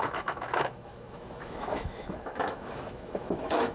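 Rummaging through a basket of small parts: a dense run of metallic clinks and clatter in the first second, scattered clicks after, and one sharp knock near the end.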